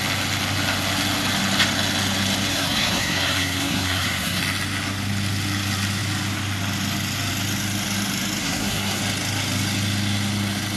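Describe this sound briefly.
Cub Cadet XT1 riding lawn mower engine running steadily.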